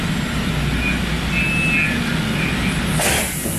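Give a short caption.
Kinki Sharyo SLRV light rail car moving slowly, heard from inside the car: a steady low running rumble.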